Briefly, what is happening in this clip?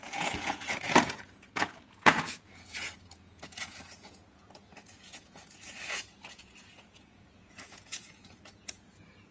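Stiff paper recharge vouchers being handled, shuffled and spread out on a concrete floor.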